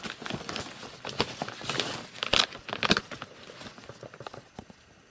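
Thin plastic bag crinkling and rustling as it is lifted and handled, dying away after about three and a half seconds.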